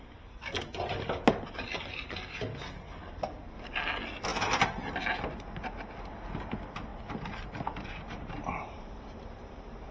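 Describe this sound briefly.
Corrugated plastic washing-machine drain hose being handled and worked onto its fitting under the machine.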